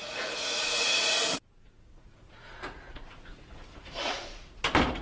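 A rising wash of noise swells and then cuts off abruptly about one and a half seconds in. Near the end comes a single loud thump of a heavy glass door opening.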